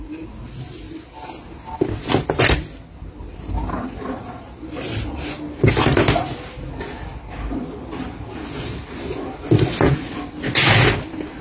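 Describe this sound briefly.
A long curved wooden hip ruler being handled on pattern paper laid on a table, with a marker drawing on the paper: scattered knocks and short paper rustles.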